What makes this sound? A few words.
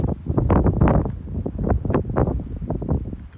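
footsteps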